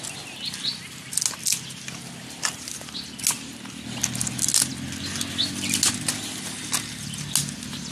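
Dry sticks and twigs snapping and cracking as they are broken and gathered by hand for firewood: irregular sharp cracks, about one a second.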